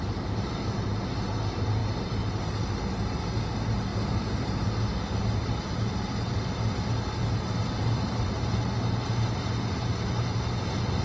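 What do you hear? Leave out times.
Car driving at road speed, heard from inside the cabin: a steady low drone of engine and tyre noise.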